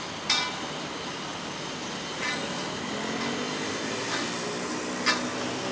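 Hydromill trench cutter rig running on test: a steady engine and hydraulic noise with four sharp metallic knocks, the loudest about half a second in. From about two and a half seconds in, an engine note rises in pitch and then holds.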